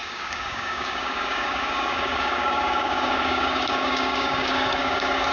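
Diesel locomotive engine running with a steady hum. It grows louder over the first few seconds as the locomotive approaches, then holds.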